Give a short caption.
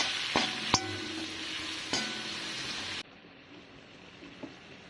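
Onions and vegetables sizzling as they fry in oil in a metal wok, with a metal skimmer spoon clinking and scraping against the wok in clusters of sharp ringing strikes as it stirs. The sizzle changes level abruptly a few times.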